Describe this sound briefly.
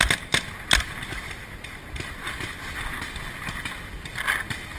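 Paintball markers firing.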